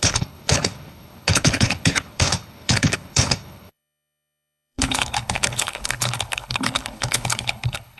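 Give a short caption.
Computer keyboard typing in several separate takes.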